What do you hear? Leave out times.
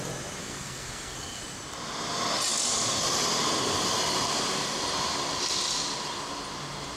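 Street traffic with a Melbourne tram passing close by.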